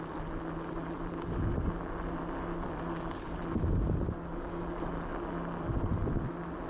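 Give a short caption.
A motor vehicle running.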